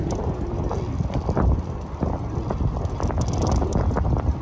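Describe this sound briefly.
Riding a bicycle along a paved cycle lane: steady rushing wind on the microphone and tyre noise, with repeated knocks and rattles as the bike goes over bumps in the surface.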